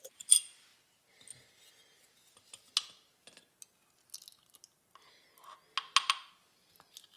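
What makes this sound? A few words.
frying egg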